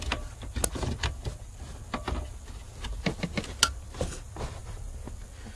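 Plastic wiring-harness connector being handled and pushed into a Ford F-150's gateway module under the dash: a scatter of small clicks and knocks as the plug and wires are worked into place, over a faint low hum.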